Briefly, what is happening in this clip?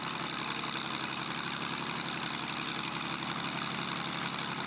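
Zlin Z-526F's Walter Minor six-cylinder inverted air-cooled engine and propeller running steadily on the ground during a pre-takeoff engine check, holding one even speed with no change in pitch.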